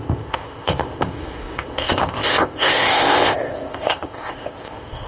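Cordless impact wrench whirring in a short burst about two and a half seconds in, among several sharp clicks and knocks of the tool against metal.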